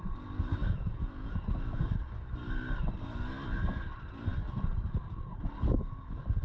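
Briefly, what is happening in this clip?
Two-stroke single-cylinder engine of a 1983 Yamaha IT 250 enduro bike being ridden hard on trail, its revs rising and falling over and over, with frequent knocks and rattles from the bike over rough ground.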